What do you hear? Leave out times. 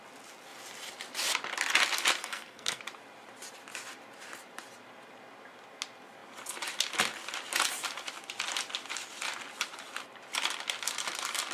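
Plastic zipper storage bag crinkling in repeated bursts, with small clicks, as whole horse mackerel are slid into it and the bag is handled.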